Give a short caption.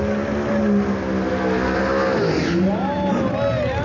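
Drag racing car engines at full throttle, very loud.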